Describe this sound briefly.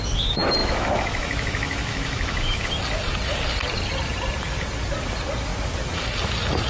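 Countryside ambience: birds chirping in short high phrases in two bouts, over a steady low wind rumble.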